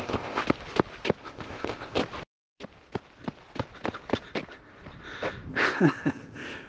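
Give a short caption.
Wind buffeting the microphone in uneven gusts, broken by two sudden cuts.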